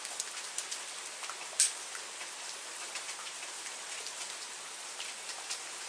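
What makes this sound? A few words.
rain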